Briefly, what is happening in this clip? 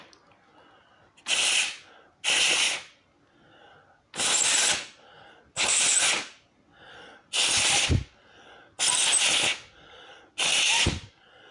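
A person blowing hard by mouth into the opened DualShock 4 controller's analog stick potentiometers: about thirteen short, forceful puffs of breath, often in pairs. The puffs are meant to clear dirt from the potentiometers' resistive track, the dirt that makes the stick cut out and move by itself.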